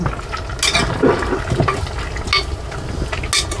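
A spoon stirring food reheating in an enamel pot, with a few sharp clinks of the spoon against the pot: about a second in, midway, and a couple near the end.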